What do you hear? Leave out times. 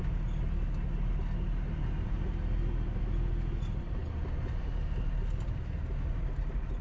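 The Cummins ISX diesel of a 2008 Kenworth W900L running steadily as the loaded truck drives at low speed, heard from inside the cab.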